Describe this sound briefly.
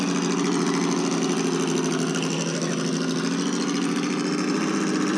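An ESS Dual sound module on an Axial Wraith RC crawler plays a simulated engine note through its speaker.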